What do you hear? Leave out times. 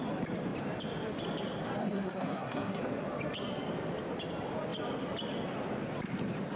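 Fencers' footwork on the piste during a foil bout: repeated stamps and thuds, with short high shoe squeaks at several points, over a steady murmur of voices in a large hall.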